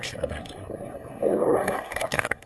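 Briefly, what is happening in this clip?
Muffled water noise picked up by a camera held under water during a freedive.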